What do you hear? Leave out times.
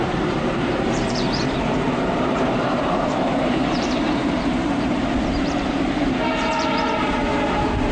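WDG-3A diesel-electric locomotive, with its ALCO 16-cylinder 251 engine, running with a steady drone.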